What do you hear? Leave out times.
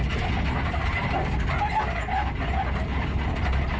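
Camouflage-painted safari jeep driving along a forest dirt track: a steady mix of engine, tyre and wind noise, heavy in the low end.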